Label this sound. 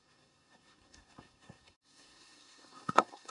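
chopping knife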